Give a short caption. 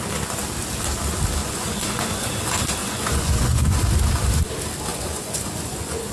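Chicken pieces charring in a wire grill basket directly over a gas stove flame: a steady low rumble of the burning flame with scattered crackles and pops from the meat.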